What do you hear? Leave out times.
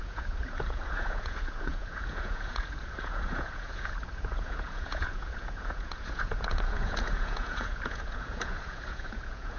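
Inflatable boat being rowed: aluminium oars dipping and splashing through the water with small irregular knocks, over a steady wash of water along the hull and a low rumble.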